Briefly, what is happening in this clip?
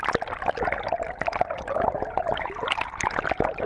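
Water sloshing and gurgling around a camera held just under the sea surface, heard muffled as if from underwater.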